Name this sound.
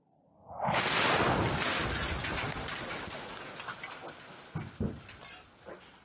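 explosion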